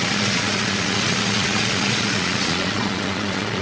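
Kitchen tap running into the sink, a steady rush of water that thins out near the end, over the steady hum of an extractor fan.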